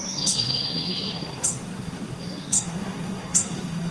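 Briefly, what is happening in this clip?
Small birds singing.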